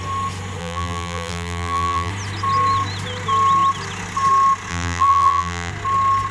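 Dump truck's reversing alarm beeping steadily, a single tone a little over once a second, over the steady hum of the truck's engine running.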